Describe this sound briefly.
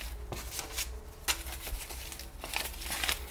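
Stack of paper banknotes being handled and straightened, the bills rustling and flicking in irregular crisp crackles.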